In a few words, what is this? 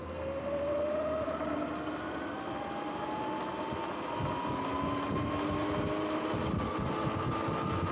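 electric dirt bike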